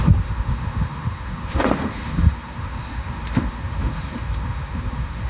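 A long wooden pole knocking against a plastic toy ride-on vehicle: a heavy thump at the start, a sharp knock about two seconds in and a softer thump just after. Crickets buzz steadily and faintly underneath.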